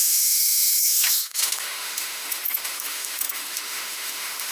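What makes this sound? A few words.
band saw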